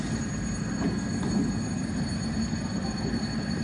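SNCB Siemens Desiro ML electric multiple unit moving slowly through the station, a steady low rumble with a faint high whine above it.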